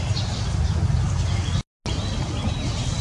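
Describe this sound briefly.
Outdoor ambience: a steady low rumble with faint, high bird chirps.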